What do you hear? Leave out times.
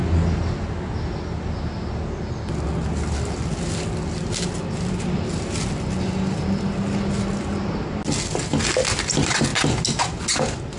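A low steady hum.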